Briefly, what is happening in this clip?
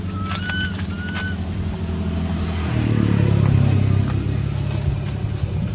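A vehicle engine running steadily.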